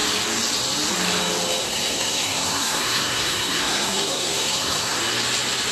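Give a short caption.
Small Bissell upright vacuum cleaner running steadily over a thick shag rug.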